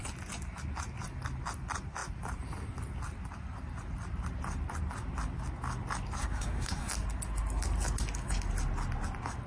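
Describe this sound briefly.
A rabbit chewing a crisp green vegetable stalk: rapid, fine crunching of its teeth, with a few sharper crunches as it bites off pieces.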